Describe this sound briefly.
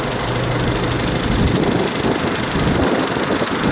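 Boeing 737 CFM56 turbofan engines at taxi power.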